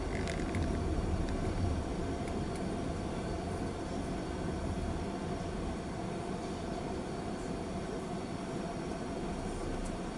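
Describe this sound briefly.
Car cabin noise while driving slowly in town traffic: the engine running and tyres on the road, a steady low rumble with a constant hum.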